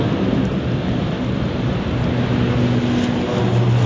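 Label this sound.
airplane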